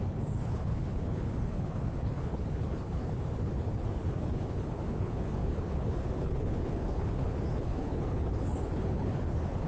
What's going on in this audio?
Windy UK Woodland in late Winter with European Robin singing
Unprocessed wildtrack audio recorded with a Tascam DR-22WL with a Rycote softie on the ground in a woodland in North Somerset (Weston-super-Mare) in late winter. There was a strong wind in the canopy above, which was ebbing and flowing throughout the recording. Buds were just starting to burst on smaller tress and this was recorded at 11AM in the morning, during a lull while no visitors were walking through the area. The surrounding vegetation was mostly large beech trees, with undergrowth of ash and a very big holly bush, from which a European Robin (Erithacus rubecula) was singing. A pretty clean recording, if you're looking for something wind the sound of wind in it, but otherwise the wind is quite loud and might be distracting. A second version was recorded just before this, and is included in this same collection.